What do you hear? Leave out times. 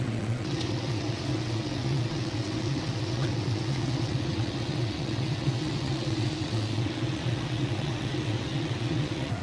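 Kitchen cooking noise: a steady low hum.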